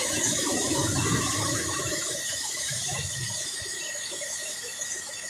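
Steady rushing noise of a waterfall, easing off slightly towards the end, with a few faint high chirps near the start.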